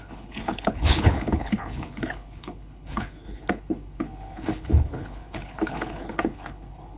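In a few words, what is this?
budgerigars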